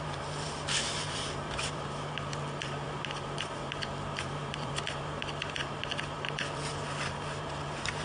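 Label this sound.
soldering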